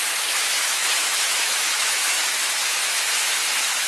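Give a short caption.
Small mountain stream spilling over a little waterfall among stones: a steady, even splashing rush of water, bright and hissy with little low rumble.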